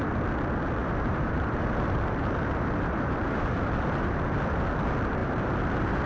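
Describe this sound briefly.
FPV model aircraft in flight: a loud, steady rushing of wind and propeller noise, with no clear motor pitch.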